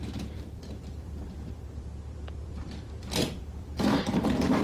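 A short knock, then about a second of clattering and scraping as die-cast toy monster trucks are rummaged in a plastic storage drawer.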